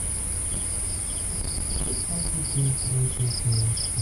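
Crickets chirping in short, high pulses a few times a second over a steady high-pitched whine. From about two seconds in, a faint low pulsing sound joins them.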